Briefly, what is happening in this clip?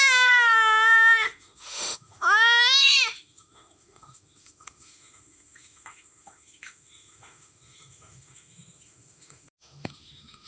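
Female domestic cat in heat caterwauling while a tom mates her: a string of five or six loud, long, wavering yowls that rise and fall in pitch.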